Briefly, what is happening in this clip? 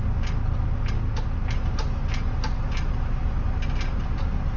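Tow truck engine running steadily.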